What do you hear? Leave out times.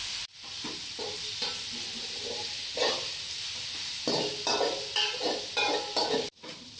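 Sliced onions sizzling in hot oil in an aluminium kadai, a metal spatula scraping and clicking against the pan as they are stirred.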